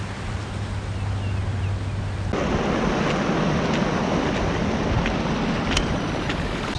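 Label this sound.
wind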